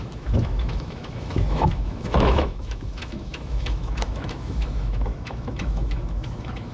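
Small knocks and water sounds around a plastic kayak held against a wooden dock, over a steady low rumble. One loud thump comes about two seconds in.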